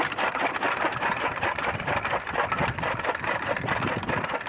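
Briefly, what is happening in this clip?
Bull-powered gear toka machine (chaff cutter) chopping green fodder: the flywheel's blades cut the stalks in a rapid, even chopping rhythm.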